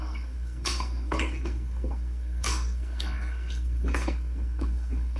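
Close-up eating sounds of someone biting and chewing sauce-coated corn on the cob: about half a dozen sharp, wet mouth clicks and smacks, irregularly spaced, over a steady low hum.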